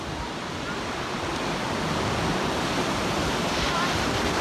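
Surf breaking and washing up a sandy beach: a steady rushing wash that grows gradually louder, with wind buffeting the microphone.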